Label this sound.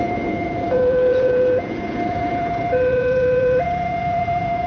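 level crossing alarm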